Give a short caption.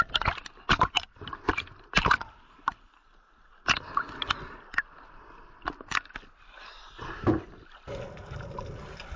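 Underwater action-camera sound of a freediver descending: water rushing and gurgling over the camera, with frequent sharp clicks and knocks throughout.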